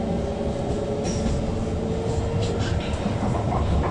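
Kawasaki Heavy Industries C151 MRT train running under power, heard from inside the car. The Mitsubishi GTO traction equipment and motors give a steady whine over the low rumble of the car.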